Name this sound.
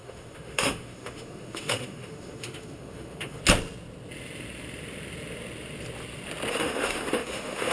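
tarp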